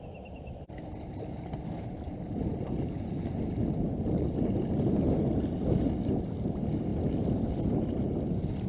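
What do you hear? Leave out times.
Wind buffeting the camera microphone.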